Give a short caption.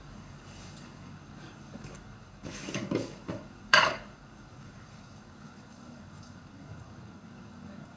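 Kitchen handling sounds: an egg tapped and cracked with a knife into a ceramic bowl, with clinks and knocks of dishes and utensils on the counter.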